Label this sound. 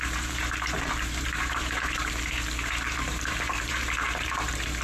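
cooking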